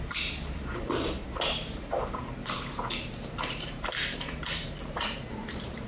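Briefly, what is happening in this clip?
Close-up eating sounds of spicy hot pot: wet chewing, slurping of kelp strands and soup, and chopsticks clicking against the bowls, as a run of irregular smacks and clicks.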